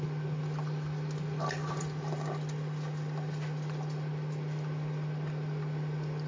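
Hot cooking oil bubbling and sizzling as flour-coated potato sticks are dropped into it by hand, over a steady low hum. There is a short knock about one and a half seconds in.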